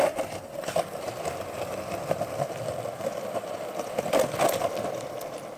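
A longboard landing on concrete with a loud clack, then its wheels rolling over the pavement in a steady rumble, with two sharp clacks about four seconds in; the rolling fades toward the end.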